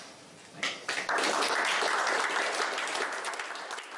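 Audience applauding, starting suddenly about a second in and slowly dying away near the end; a few short clicks and a rustle of papers at the lectern come just before it.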